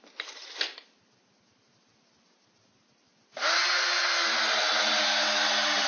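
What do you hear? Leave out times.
Black & Decker EGBHP188 18V cordless hammer drill/driver driving a 45 cm long, 8 mm screw into a wooden beam.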